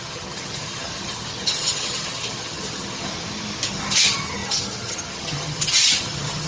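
Dry spaghetti noodles snapped by hand over an aluminium pot, with pieces dropping in. About five sharp, crisp cracks, the loudest a little before halfway and a longer crackle later, over a low steady hum.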